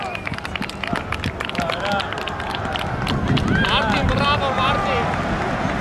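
Young footballers shouting and calling to each other, high-pitched voices in short bursts, over a rapid scatter of clicks and thuds through the first half.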